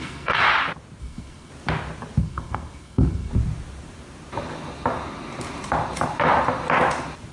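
Hand work on a three-strand rope splice with a metal fid on a wooden board: a sharp scrape about half a second in, a thunk a little after three seconds, then rustling and scraping of rope strands being tucked and pulled tight.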